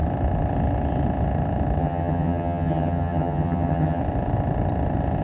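Steady low rumble of wind buffeting the camera microphone, even throughout with no distinct events.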